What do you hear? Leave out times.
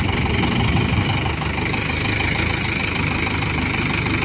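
Mahindra 475 DI XP Plus tractor's diesel engine running steadily while the tractor sits bogged in mud.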